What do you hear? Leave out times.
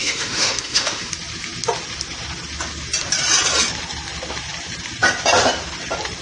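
Diced precooked potatoes frying in margarine, sizzling steadily, with a few short clattering and rustling handling sounds of kitchen pots and dishes.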